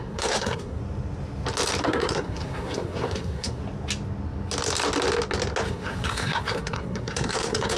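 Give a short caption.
Smooth white pebbles clattering as handfuls are dropped into a plastic bucket, stone knocking on stone.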